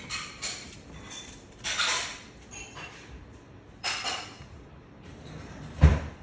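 Cats scrambling on a carpet-covered cat tree: several short bursts of scratching and rustling from claws on carpet, then one heavy thump about five and a half seconds in as a cat jumps or lands in the lower bed.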